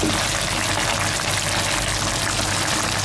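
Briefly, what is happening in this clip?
Chicken pieces simmering in a shallow pool of turmeric-yellow water in a frying pan, bubbling and sizzling steadily with small crackles.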